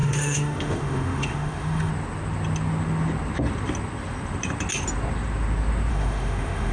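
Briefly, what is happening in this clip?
Light metallic clicks and clinks from a small screw and washer being fitted into an aluminium water block, in a quick cluster early on and a couple more later.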